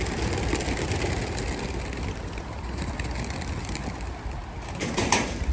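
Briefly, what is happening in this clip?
Large flock of birds flying overhead against a steady low outdoor rumble.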